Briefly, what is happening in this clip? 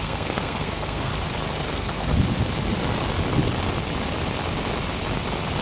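Heavy rain pouring down steadily.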